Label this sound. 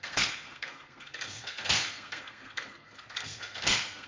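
stationary engine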